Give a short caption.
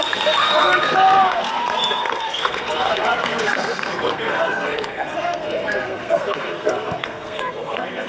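Football players and a small crowd shouting and cheering as a goal goes in.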